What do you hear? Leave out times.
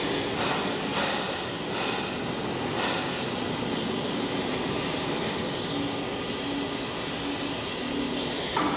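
Small four-roll CNC hydraulic plate rolling machine running as its rolls bend a steel sheet: a steady mechanical drone with a low hum that comes and goes. A few sharp metal knocks.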